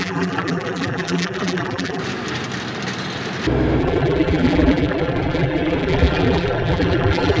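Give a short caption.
Compact diesel tractor engine working under load while its PTO-driven rotary tiller churns through the soil, a steady mechanical drone.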